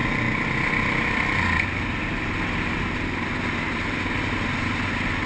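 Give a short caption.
Suzuki dual-sport motorcycle heard from the rider's camera.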